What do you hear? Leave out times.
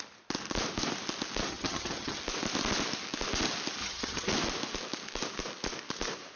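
A 168-shot Master Mind firework cake firing: a rapid, overlapping run of shots and bursting shells.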